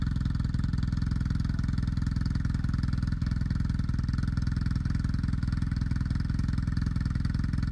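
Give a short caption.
BMW R nineT's boxer twin breathing through an HP Corse GP-07 twin-silencer exhaust.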